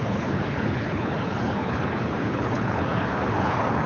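Steady airport background rumble of distant jet aircraft and ground vehicles, with no distinct event, growing a little louder near the end.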